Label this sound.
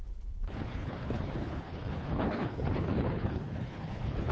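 wind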